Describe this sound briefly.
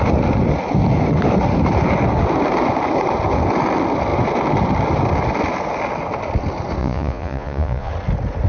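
Cruiser skateboard's wheels rolling over asphalt, a rough uneven rumble.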